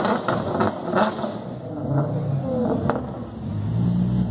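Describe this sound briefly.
Sports car engines revving hard, the pitch climbing and dropping several times in quick succession.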